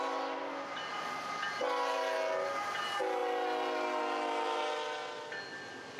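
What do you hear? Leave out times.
Freight trains with diesel locomotives passing on the rails, with a steady rolling rumble, and their multi-chime air horns sounding.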